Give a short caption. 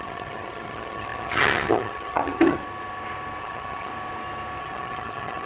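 A steady hum holding several constant tones.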